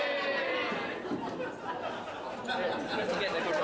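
Indistinct chatter of several voices echoing in a large hall.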